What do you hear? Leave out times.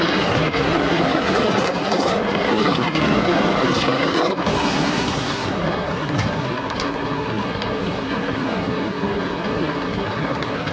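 Gerstlauer Euro-Fighter roller coaster's train being hauled up its lift hill and running on the steel track.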